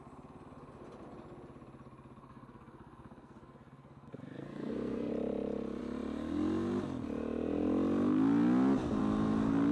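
Supermoto motorcycle's single-cylinder engine idling quietly, then about four seconds in pulling away and accelerating through the gears, its pitch rising with each gear. Near the end, wind buffets the microphone in two loud gusts.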